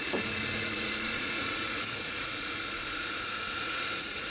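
CNC mill spindle running with a steady high whine as a drill bit peck-drills into an aluminum plate. A short falling tone comes just after the start.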